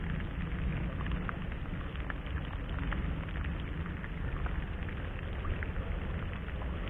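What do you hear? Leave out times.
Light rain pattering, with scattered drops ticking, over a steady low rumble.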